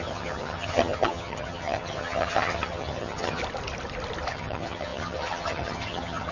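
Shallow brook running and trickling steadily, with a few short splashes and knocks.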